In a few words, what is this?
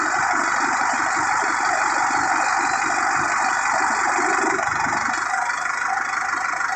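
tractor engine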